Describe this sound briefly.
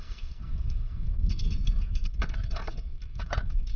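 Sharp metal clicks and clinks of a portable single gas burner being unfolded and handled, its folding parts and fittings knocking together at irregular intervals over a steady low rumble.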